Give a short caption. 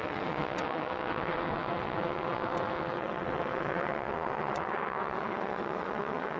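Boeing 787's twin GEnx-1B turbofans at climb power just after takeoff, a steady, loud jet roar with faint humming tones running through it as the airliner climbs away.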